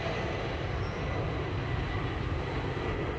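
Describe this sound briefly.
Airbus A319-111's twin CFM56 turbofan engines at take-off thrust as the jet rolls, lifts off and climbs away close by.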